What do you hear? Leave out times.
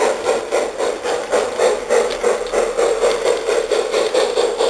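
G scale model steam locomotive and carriages running on garden-scale track, a rapid even clicking rhythm of wheels on the rails and the drive mechanism.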